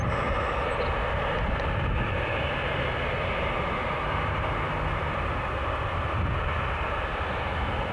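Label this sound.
jet engine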